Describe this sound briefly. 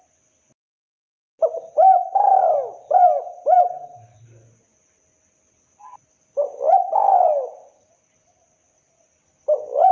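Spotted dove cooing.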